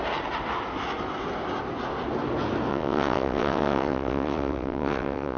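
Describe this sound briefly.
A CF-18 Hornet's twin F404 jet engines in a flyby: a loud, crackling jet noise whose pitch sinks slightly as it slowly fades.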